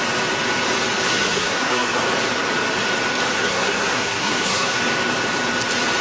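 Hot-coiling spring machine running steadily as it winds a red-hot steel rod onto a rotating mandrel: even mechanical noise with a constant high-pitched whine.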